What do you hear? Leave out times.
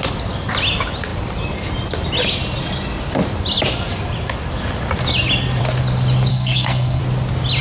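Songbirds chirping and singing all through.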